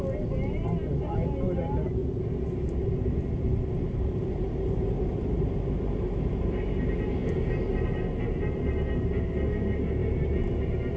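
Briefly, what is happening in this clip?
Suzuki Lapin kei car driving, heard from inside the cabin.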